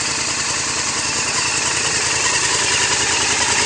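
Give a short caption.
Honda Varadero motorcycle's V-twin engine idling steadily.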